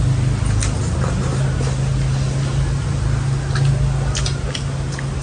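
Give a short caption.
Meal sounds: chopsticks and spoons clicking against bowls.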